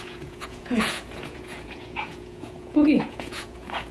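Small dogs whining as they are let out of their crate, with a short falling whine about a second in and a louder one near the end. Hissy, breathy panting and sniffing comes in between.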